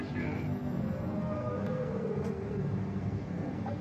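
A motor engine running steadily nearby, a low even drone, with a child's voice over it: a few quick sounds at the start and a drawn-out vocal tone in the middle.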